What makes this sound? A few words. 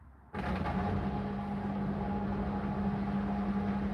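washing machine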